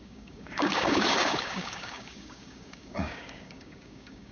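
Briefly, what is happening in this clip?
Hooked carp thrashing at the water's surface.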